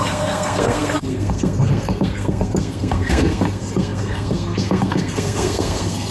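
Wooden chopsticks picking through grilled eel and rice in a lacquered unaju box: a string of small clicks and taps, starting after about a second, the strongest about three seconds in.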